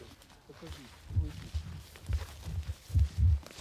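Footsteps on a grassy, leaf-littered forest floor: dull, deep thumps at an uneven pace, with a faint voice in the background during the first second and a half.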